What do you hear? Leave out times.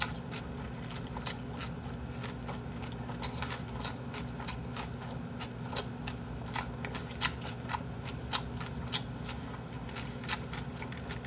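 Close-miked chewing of a mouthful of boiled pork and cabbage, with many short wet mouth clicks and smacks.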